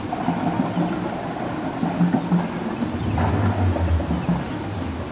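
High school marching band practising, heard as a run of short, evenly spaced low notes, over a steady high insect trill.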